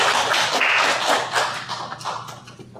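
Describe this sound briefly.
Audience applauding, many hands clapping together.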